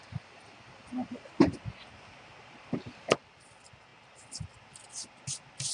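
Handling craft materials on a table: a few light knocks, then short, scratchy strokes in the last second and a half, a foam ink sponge rubbed along the edges of paper.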